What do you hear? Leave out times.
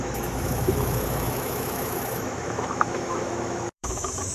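Steady high-pitched chorus of crickets and other insects.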